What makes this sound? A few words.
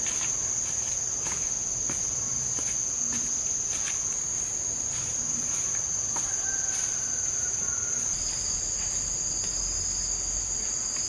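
insects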